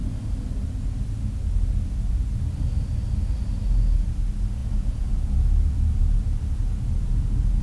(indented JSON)
{
  "title": "Calea Victoriei, București 010082 romania - yan sleeping",
  "date": "2022-07-02 02:22:00",
  "description": "hotel.\n5 minutes after sleep.\n2 x dpa 6060 mics.",
  "latitude": "44.44",
  "longitude": "26.10",
  "altitude": "89",
  "timezone": "Europe/Bucharest"
}